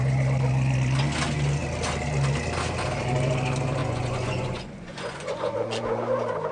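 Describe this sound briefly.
Pickup tow truck engine labouring up a steep rock climb under the load of a towed Jeep, its note rising and falling with the throttle, with a few sharp knocks.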